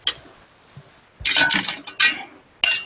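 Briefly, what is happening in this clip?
Kitchen utensils clinking and clattering against a mixing bowl.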